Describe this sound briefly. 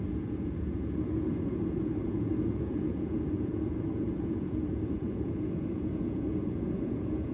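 Cabin noise of a Boeing 737-800's CFM56-7B turbofan engines at low taxi power, a steady low rumble heard through the fuselage.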